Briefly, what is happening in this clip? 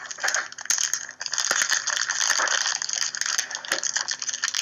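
Foil trading-card pack wrapper being torn open and crumpled by hand.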